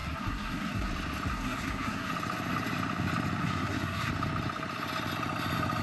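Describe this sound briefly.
Single-cylinder diesel engine of a two-wheel walking tractor running steadily while it pushes a straw rake through the stubble, with a regular low beat.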